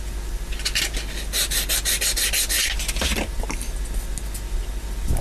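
Hand sanding of a small plastic model-kit part: quick back-and-forth scraping strokes, several a second, which come in a run about half a second in and are followed by a few light clicks. A single sharp knock comes near the end.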